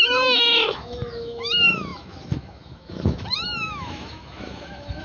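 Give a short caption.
A cat meowing over and over.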